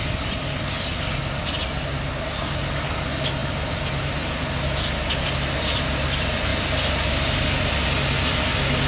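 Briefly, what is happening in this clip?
CSX freight train with several diesel locomotives approaching and passing, the engine rumble growing steadily louder as it nears.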